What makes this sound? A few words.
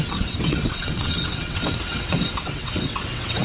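horse hooves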